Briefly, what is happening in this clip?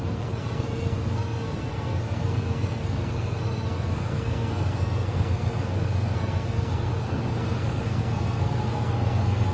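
Union Pacific diesel-hauled freight train approaching and passing, its engines rumbling louder as it nears.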